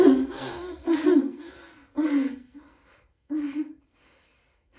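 A woman's laughter dying down: a few breathy laughs and gasps about a second apart, each shorter and quieter than the last.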